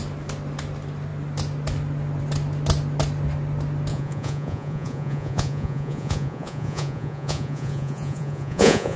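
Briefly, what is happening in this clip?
Irregular light clicks and taps, a cat's claws on a kitchen counter and cabinet front as it stands on its hind legs pawing at food, over a steady low hum.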